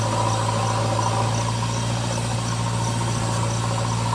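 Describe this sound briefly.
Diesel engine of a JCB 3DX backhoe loader running while it digs and loads sand.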